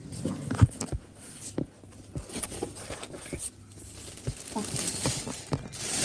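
Plastic bag crinkling and cardboard box flaps being handled as a mushroom growing kit is unpacked by hand, with a few short knocks, the sharpest about a second in.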